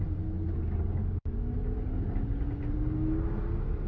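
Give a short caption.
Old Chevrolet pickup's engine heard from inside the cab while driving, with a steady low rumble.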